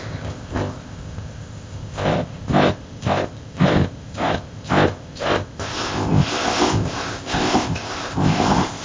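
Razor scraped across a fabric couch cushion to shave off pilling, in short rasping strokes about two a second. Near the middle the strokes give way to a denser, continuous rubbing.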